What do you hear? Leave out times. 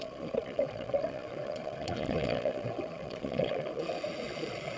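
Scuba diver breathing through a regulator underwater: slow breath cycles, with hissing inhales and exhaled bubbles rising.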